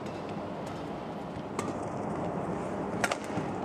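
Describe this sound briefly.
Badminton rally.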